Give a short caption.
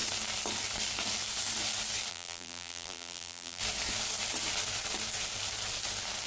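Chopped onions sizzling in hot mustard oil in a metal kadai, stirred with a perforated metal spatula that scrapes and clicks against the pan at irregular moments.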